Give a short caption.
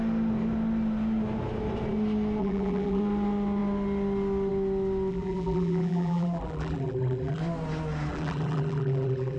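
Renault Clio Cup Gen 3 race car's four-cylinder engine heard from inside the cabin at full load.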